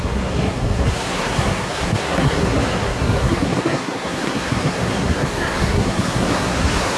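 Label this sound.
ocean waves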